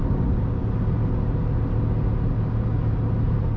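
Steady drone inside a moving car's cabin: engine and road noise with the air conditioning blowing on high, under a constant low hum.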